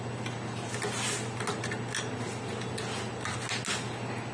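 A few light, irregular clicks and ticks of a screwdriver and small screws against an airsoft AK47's receiver as the screws are taken out.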